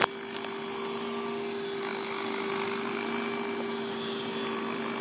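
RC helicopter with an MD 500E scale body on Align T-Rex 600 mechanics, hovering: its rotors and drive run steadily at an even pitch. A single sharp knock comes a moment in.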